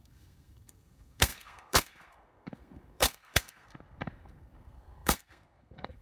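Hunters' shotguns firing at a duck flying overhead: five loud, sharp shots spread unevenly over about five seconds, with a couple of fainter shots from farther off between them.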